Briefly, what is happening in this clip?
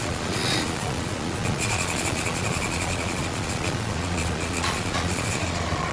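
A pencil scratching faintly on paper, shading in strokes over a charcoal drawing.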